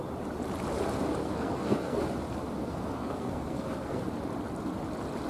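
Steady wind rumbling on the microphone over the wash of sea water, with no horn or other distinct sound.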